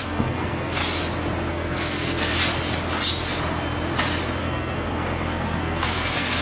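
EVA shoe-moulding machine running with a steady low hum, under repeated bursts of air hissing that start and stop abruptly, each lasting a second or two, as the open mould is worked.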